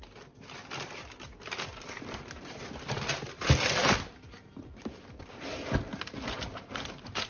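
Tissue paper crinkling and rustling as a sneaker is handled in its box, with small knocks and a louder rustle about three seconds in.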